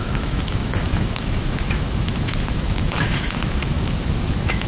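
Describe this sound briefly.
Wood-pallet fire crackling.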